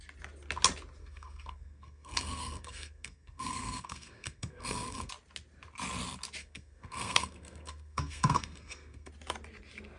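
Mini tape runner drawn across the back of a paper panel in about five short strokes, laying down adhesive tape. Paper is handled with a few sharp taps and clicks, one a little before the strokes begin and one after they end.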